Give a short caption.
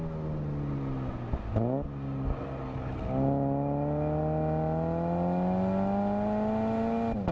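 Toyota GT86's 2.0-litre flat-four heard from inside the cabin under hard acceleration.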